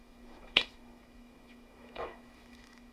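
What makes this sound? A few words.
click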